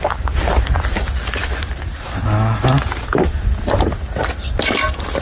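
Footsteps of a person walking across grass and onto gravel, irregular and uneven, with a couple of sharper knocks about three and a half and four and a half seconds in. A short grunt is heard about halfway through.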